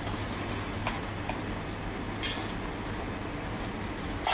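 A few light clicks of a metal spoon against a stainless steel bowl of sauce, over a low steady kitchen background; near the end, one short loud burst of noise as the sauce is tasted from the spoon.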